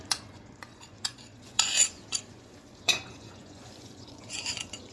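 Scattered knocks and scrapes of a bowl and utensil against an aluminium cooking pot as cream is tipped into simmering halwa, with louder scrapes about two and three seconds in.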